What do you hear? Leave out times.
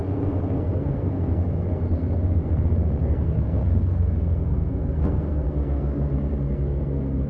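Motorcycle engine running under way at road speed, heard from the rider's seat with wind noise, the engine note holding steady with small changes in pitch.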